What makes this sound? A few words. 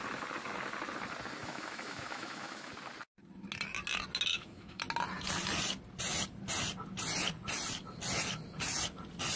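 spray bottle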